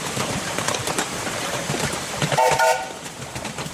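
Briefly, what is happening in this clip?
7¼-inch gauge miniature steam train running, with a steady rumble and rapid clicking of its wheels on the track.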